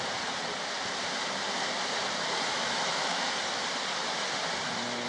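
Steady rush of wind and sea around a sailing catamaran under way offshore.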